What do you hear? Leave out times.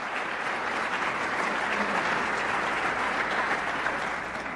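Audience applauding.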